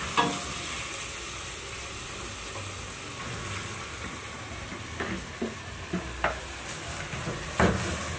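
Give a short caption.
Cooked leafy greens being stirred into spring onions frying in oil in a steel pot: a steady sizzle, with a few short knocks of the wooden spatula against the pot and bowl.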